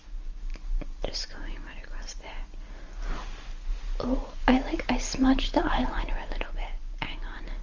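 A woman's soft whispering and murmuring close to the microphone, fullest about halfway through, with a few light clicks scattered around it.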